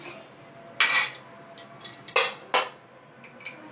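A kitchen spatula knocking and scraping against a glass serving bowl: a sharp knock at the start, a short scrape about a second in, two loud clinks close together around the middle, then a few light ticks.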